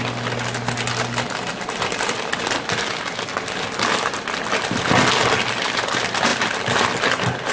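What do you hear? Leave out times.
Plastic parts bags rustling and crinkling as they are handled and rummaged through.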